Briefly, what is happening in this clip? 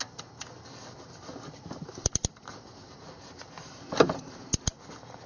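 Scattered metallic clicks and clinks from a socket, extension and torque wrench being fitted onto and turned on the bolts of a new water pump during a torque pass. A few sharper clicks stand out among the lighter ticking.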